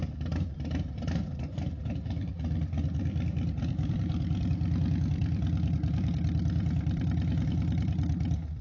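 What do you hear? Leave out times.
Harley-Davidson V-twin motorcycle engine running loudly as the bike is ridden off at low speed.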